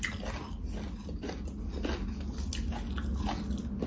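Close-up chewing of a mouthful of rice and greens, with many soft, irregular mouth clicks, and fingers mixing rice and greens on a plate.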